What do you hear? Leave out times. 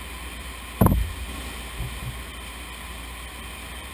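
Potato washing and debris-removal machinery running with a steady hum and low rumble.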